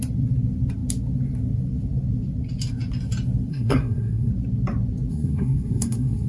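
Scattered light clicks and taps of tongue-and-groove pliers being handled and fitted onto a chrome faucet aerator, their jaws cushioned with rubber bands, over a steady low hum.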